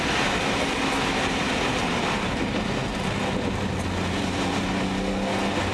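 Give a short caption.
BMW E34 525i's 2.5-litre M50 straight-six heard from inside the cabin under hard acceleration on track.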